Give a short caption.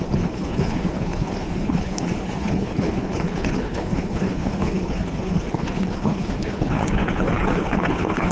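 Wind on the microphone over the steady noise of mountain bike tyres rolling on loose gravel.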